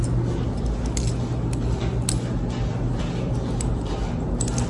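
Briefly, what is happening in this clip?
Cardboard gift boxes being handled on a table: lids lifted off and set down, with scattered light knocks, taps and scrapes.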